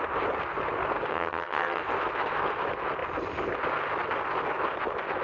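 Steady rushing of wind over an open coast, buffeting the microphone and rising and falling slightly in loudness.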